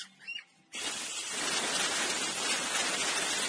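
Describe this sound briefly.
Electric circular saw ripping through a plywood sheet, a loud steady cutting noise.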